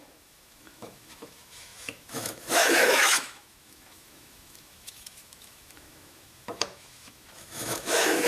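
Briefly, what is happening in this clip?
Wooden 1/8-inch beading plane set to a fairly heavy cut, shaving a bead along a board's edge.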